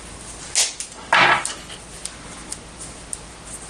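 Close handling noise from hands working a wire armature and a roll of black electrical tape: a sharp click, then a louder short scrape about half a second later, then a few faint ticks.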